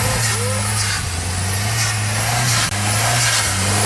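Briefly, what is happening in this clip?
A car engine revving up and down again and again as the car slides and spins its wheels through snow.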